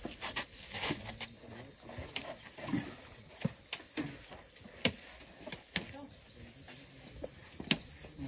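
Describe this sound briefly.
Steady high insect chirring, with scattered sharp snaps and rustles of an elephant tearing up grass with its trunk while grazing.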